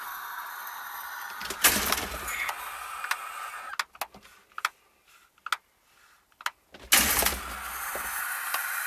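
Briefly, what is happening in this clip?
Adult barn owl hissing defensively in long rasping bouts.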